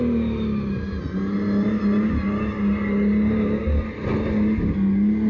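Modified tuff truck's engine running hard at high revs with a steady, wavering note. The note dips slightly about one and a half seconds in and falls off at the very end.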